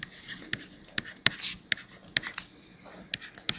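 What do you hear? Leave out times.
Stylus writing by hand on a tablet PC screen: a run of sharp, irregular ticks and taps with faint scratching between them.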